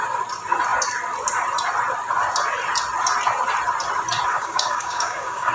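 An anarsa deep-frying in a small pan of oil over a low flame: a steady gentle sizzle with scattered small pops and crackles as hot oil is spooned over its top with a slotted spoon.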